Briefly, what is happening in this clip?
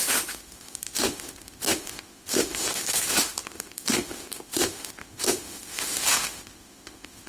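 Hands squeezing and pressing thick glossy slime studded with foam beads: irregular sharp, sticky pops and crackles as trapped air pockets burst, with a few quieter spells between.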